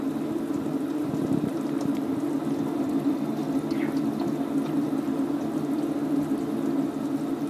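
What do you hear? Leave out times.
Kitchen tap running in a thin stream into a stainless-steel sink, a faint, steady splashing of water.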